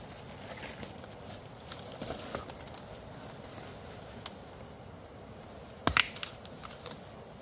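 Scattered light clicks and knocks over a faint steady background, with a louder short clatter about six seconds in.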